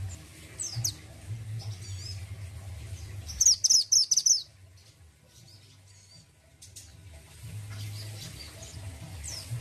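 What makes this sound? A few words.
minivet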